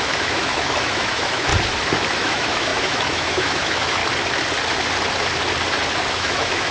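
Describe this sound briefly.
Backyard garden waterfall running, a steady rush and splash of falling water.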